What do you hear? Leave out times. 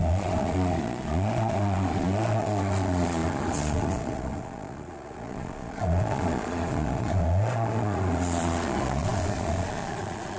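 Pontiac Sunfire's 2.2 L Ecotec four-cylinder running rough, its revs surging and sagging unevenly instead of holding a steady idle. This is a misfiring engine starved by sugar in the fuel tank.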